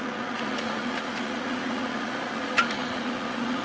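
Steady electrical hum from running bench test instruments, with one sharp click about three seconds in.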